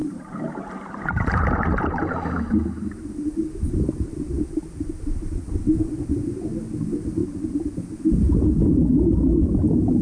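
Scuba diver breathing underwater through a regulator: exhaled bubbles rumbling and gurgling, with a hissier burst about half a second in and a louder stretch of bubbling near the end.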